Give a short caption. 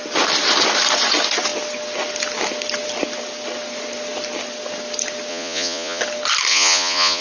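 A man chewing and crunching food close to the microphone, with many short wet mouth clicks.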